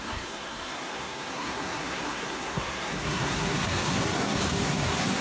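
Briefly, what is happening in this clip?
Sea waves surging and breaking against a boulder seawall.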